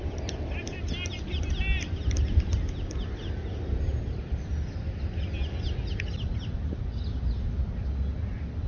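Birds chirping and calling in short repeated notes over a steady low wind rumble on the microphone.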